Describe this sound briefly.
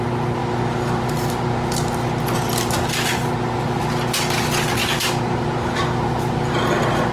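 Steady hum of a laminar flow hood's blower fan, with scattered short clicks and crinkles as aluminium foil is peeled off glass grain jars and the jars are handled on a metal rack.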